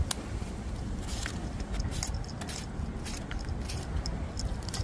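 A knife slicing rounds off a cucumber held in the hand, with short crisp cuts at irregular intervals over a steady low rumble.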